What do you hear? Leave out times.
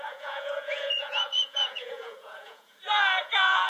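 A group of men chanting and singing together in celebration.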